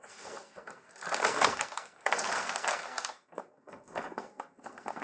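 A cardboard toy box and its clear plastic blister tray being handled and pulled open: the plastic crinkles and crackles, loudest in two longer stretches about one and a half and two and a half seconds in, with scattered clicks and knocks between.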